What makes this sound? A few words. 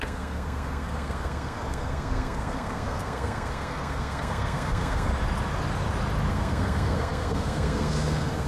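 traffic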